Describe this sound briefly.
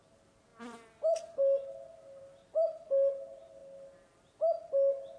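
Common cuckoo calling "cuck-oo": a clear two-note call.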